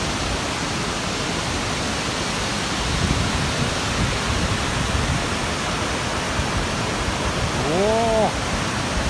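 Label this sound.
weir waterfall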